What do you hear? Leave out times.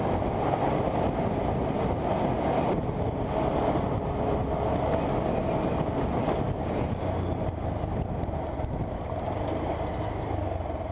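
Motorcycle engine running under way on a dirt road, rising and falling with the throttle.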